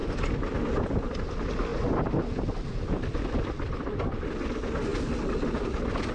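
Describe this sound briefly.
Wind buffeting the microphone of a mountain bike descending a dirt forest trail at speed, with the tyres rumbling over the ground and frequent knocks and rattles from the bike over bumps.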